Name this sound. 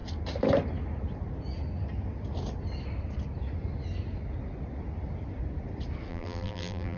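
knock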